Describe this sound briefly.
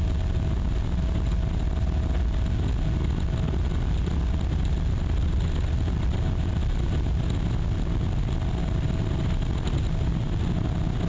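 Boeing 777-300 jet engines at takeoff power, heard inside the cabin: a loud, steady roar with a steady whine over it.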